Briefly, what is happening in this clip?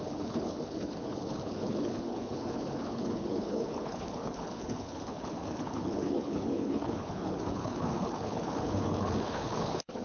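H0 model trains running on the layout: a steady rolling rumble of wheels and motors on the track.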